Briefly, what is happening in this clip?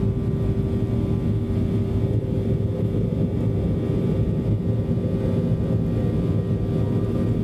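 Boeing 737-800's CFM56-7B turbofan engines at takeoff thrust, heard from inside the cabin through the lift-off and climb: a loud, steady rumble with a steady hum running through it.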